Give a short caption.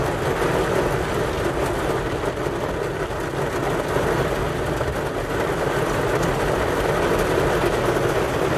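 Rain falling on a car's roof and windows during a thunderstorm, a steady, even noise heard from inside the car.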